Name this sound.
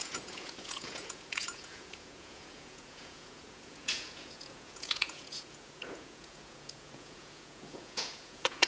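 dog tag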